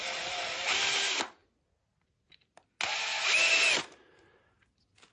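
Cordless drill with a snail countersink bit, running twice in short bursts of about a second each, the second louder, to take the burr off a drilled hole in a crossbow cam housing.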